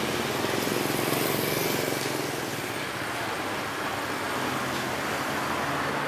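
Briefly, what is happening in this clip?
Car engines running at a drag race, with a steady low hum and passing engine noise.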